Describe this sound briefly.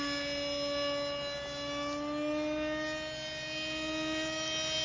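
Scratch-built RC model F-18 flying past.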